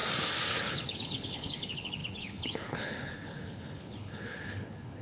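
Nylon tent door being unzipped: rustling fabric, then a quick run of zipper-tooth clicks that fades out. Faint bird chirps follow.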